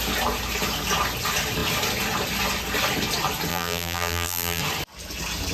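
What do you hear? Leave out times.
Hot spring water pouring steadily from spouts into an open-air bath, a constant running and splashing.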